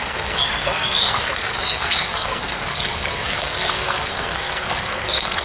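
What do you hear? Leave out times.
Stream water rushing and splashing over rocks in a steady flow, with birds chirping here and there.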